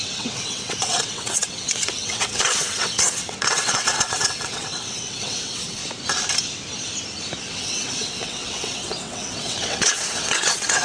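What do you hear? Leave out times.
A stunt scooter clattering and banging on concrete: many sharp metallic impacts and rattling clinks at uneven intervals.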